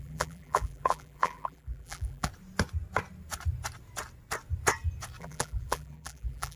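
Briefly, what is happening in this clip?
Wooden pestle pounding chopped pork in a heavy mortar.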